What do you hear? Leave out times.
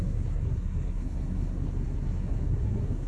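Volvo EC210D excavator's D5E four-cylinder diesel engine idling steadily at about 1100 rpm, a deep, even drone heard from inside the cab.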